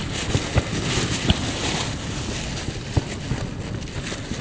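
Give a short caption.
Wind buffeting the camera microphone in a steady low rumble, over gentle sea wash on the rocks, with scattered clicks and rustles of a plastic bag and mesh net being handled close by.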